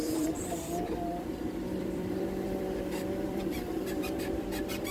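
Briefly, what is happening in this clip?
Caterpillar wheel loader's diesel engine running, heard from inside the cab.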